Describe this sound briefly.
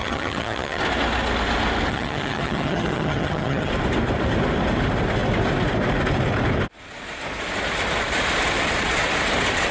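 Heavy scrapyard machinery running steadily: the diesel engine of a material handler working an orange-peel grapple.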